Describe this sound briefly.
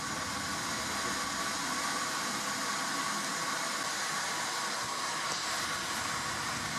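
Porto Metro light-rail tram running along its track, heard from inside the front of the car.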